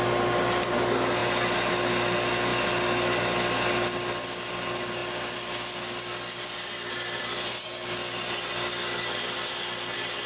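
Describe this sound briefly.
Delta bandsaw running with a steady motor hum, cutting into a cedar board along a curved pencil line.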